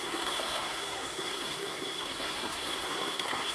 Svatý Jan pod Skalou 40, 266 01 Svatý Jan pod Skalou, Czechia - healing spring of Saint Ivan
the sound of the water running from the spring in the cave of Saint Ivan in the Svatý Jan pod Skalou Monastery.